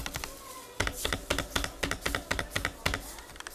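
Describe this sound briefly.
Modded Rakk Lam Ang Lite mechanical keyboard, fitted with foam and tape mods, typed on fast with both hands: dense runs of key clacks with short breaks.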